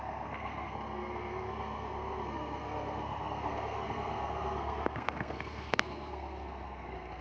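Single-engine light aircraft's piston engine running at low taxiing power, its note wavering slightly up and down. A few sharp clicks come between about four and a half and five and a half seconds in.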